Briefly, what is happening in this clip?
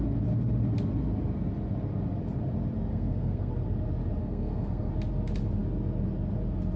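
Interior of a Mercedes-Benz O530 Citaro Facelift city bus on the move.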